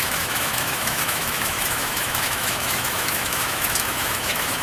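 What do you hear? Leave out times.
Steady rain falling on a wet road, an even hiss with the fine patter of individual drops.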